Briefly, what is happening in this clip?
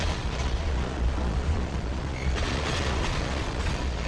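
Freight train cars rolling past, wheels clattering on the rails over a steady low rumble.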